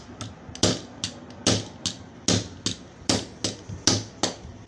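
Hammer blows on a steel hollow punch held on a wooden block, punching the centre hole of a handmade gasket. Sharp strikes about two and a half a second, heavy and lighter blows alternating.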